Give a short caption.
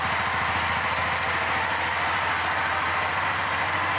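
Honda CBR300R's single-cylinder engine idling steadily, its level and pitch even throughout.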